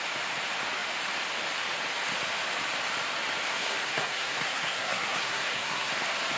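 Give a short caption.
Steady rush of fast-flowing muddy floodwater, a stream or river in spate after heavy rain.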